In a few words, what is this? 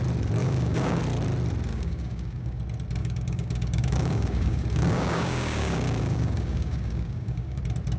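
motorcycle exhaust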